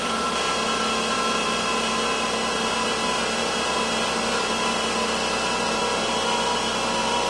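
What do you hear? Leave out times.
Pneumatic palm sander with 180-grit paper running steadily against the aluminium rim of a BMW alloy wheel, grinding off curb rash. It makes a constant whine over the hiss of sanding, with its pitch dipping slightly now and then as the pad is pressed.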